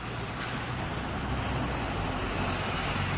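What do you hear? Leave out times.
City bus engine running as the bus pulls past.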